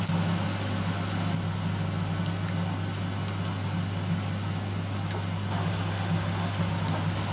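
A steady low hum, with a few faint short clicks and dabs as a silicone pastry brush spreads sour cream over a whole baked carp on a wire rack.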